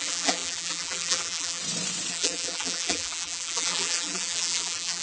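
Fried rice with egg sizzling in a metal kadai as it is stirred and turned with a spatula, with a steady hiss and a few sharp clacks and scrapes of the spatula against the pan.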